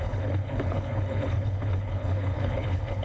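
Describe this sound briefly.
Steady low rumble of wind and road vibration picked up by a GoPro Hero 2 mounted on a bicycle's seat post as the bike rides along wet pavement.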